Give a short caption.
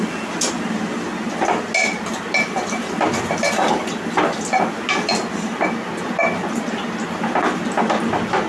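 Wooden spatula stirring and knocking against the inside of an aluminium pressure cooker: irregular light knocks and scrapes, several with a brief metallic ring.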